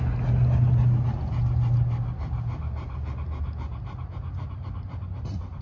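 Livestock guardian dog panting, a little louder in the first couple of seconds, then easing off.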